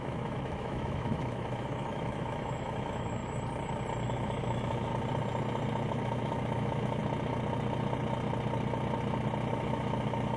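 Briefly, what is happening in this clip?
Detroit Diesel Series 60 diesel engine of an MCI D4000 coach running at a steady, unchanging pitch, heard from inside the bus, with a steady whine over the engine note.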